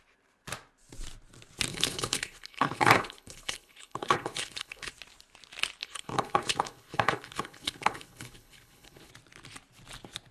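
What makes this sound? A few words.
plastic packaging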